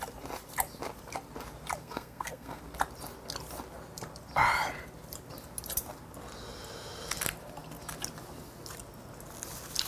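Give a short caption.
Close-up chewing and biting: a person eating raw mudskipper sashimi wrapped in fresh leaves, with many small wet crunches and mouth clicks.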